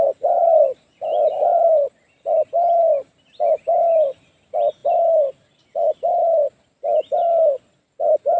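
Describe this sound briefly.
Spotted doves cooing.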